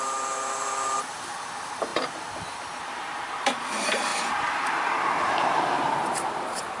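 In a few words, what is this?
wood lathe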